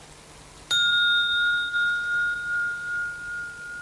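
A glass struck once about half a second in, ringing with a clear high tone and a fainter higher overtone that fade slowly.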